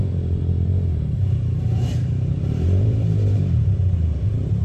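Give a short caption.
Yamaha WR155 dirt bike's single-cylinder four-stroke engine running under throttle on the trail, its revs rising and falling.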